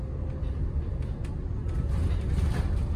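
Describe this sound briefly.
Inside a moving BYD Alexander Dennis Enviro200EV battery-electric bus: steady low road rumble, with a faint electric drive whine that glides up and down in pitch as the bus speeds up and slows. A few short rattles and knocks come through.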